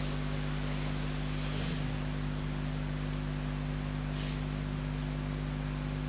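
Steady mains hum with a faint hiss from the prayer room's microphone and sound system, with a few soft clothing rustles as worshippers rise from prostration and stand.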